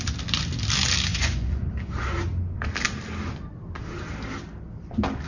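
Plastic diamond-painting straightener (a flat putty knife) rubbing across the canvas's clear plastic cover sheet to smooth it flat: a scraping, rubbing sound, loudest in the first second and a half, then fainter with a few light ticks.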